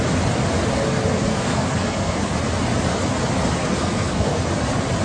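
Floodwater rushing as a torrent down a station staircase and escalators and across the concourse floor: a loud, steady roar of churning water that cuts off abruptly at the end.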